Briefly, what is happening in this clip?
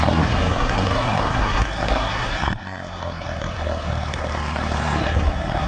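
Piston engines of light single-engine propeller planes, a Piper Cherokee Warrior and a Mooney 201, running at low taxi power with a steady propeller drone.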